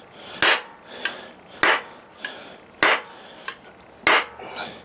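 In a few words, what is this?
mallet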